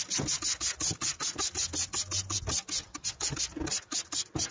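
Trigger spray bottle of engine degreaser squeezed rapidly, a fast run of short faint spritzes about seven a second, foaming the product onto a metal exhaust heat shield.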